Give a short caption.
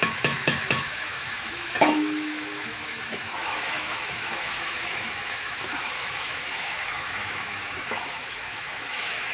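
Marinated chicken hitting hot oil and onion-spice paste in an aluminium karahi, sizzling steadily as it is stirred and scraped with a metal spatula.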